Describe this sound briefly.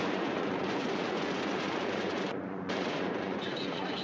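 Steady, loud drone of B-17 Flying Fortress engines, heard continuously with no let-up, with indistinct voices faintly under it at times.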